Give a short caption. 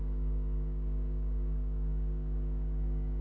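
Steady electrical mains hum and buzz.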